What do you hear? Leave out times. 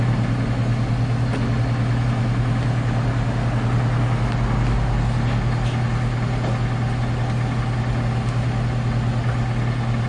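Steady low mechanical hum, like a kitchen machine's motor running, unchanging throughout.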